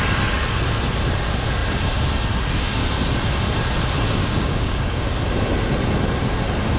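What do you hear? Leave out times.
A car driving on a rain-wet road: a steady low rumble with an even hiss of tyres on the wet surface.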